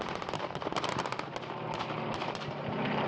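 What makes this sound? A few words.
gunfire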